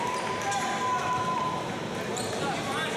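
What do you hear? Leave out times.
Basketball dribbled on a hardwood court, with the bounces echoing in a large gym over continuous crowd voices.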